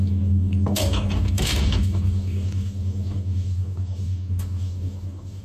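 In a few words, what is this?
electrical hum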